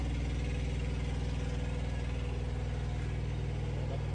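Diesel engine of a semi truck idling close by, steady and loud.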